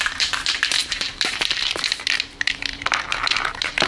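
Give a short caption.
Aerosol spray-paint can hissing in repeated stretches with short breaks between them as small fittings are coated black.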